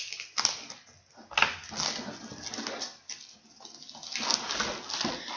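Plastic shrink wrap crinkling and rustling in irregular bursts as a wrapped stack of cardboard punchboards is handled and opened, with a few sharp clicks.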